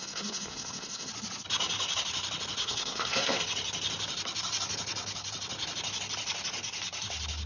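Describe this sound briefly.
A strip of sandpaper pulled rapidly back and forth around a round wooden cane shaft, hand-sanding it with a fast, steady rubbing.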